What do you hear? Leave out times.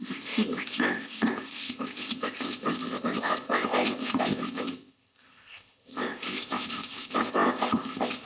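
Stone roller rubbed back and forth on a flat sil-batta grinding stone, crushing garlic cloves, dried red chillies and cumin seeds into a paste: dense gritty scraping with many small crunches, in four spells separated by short pauses.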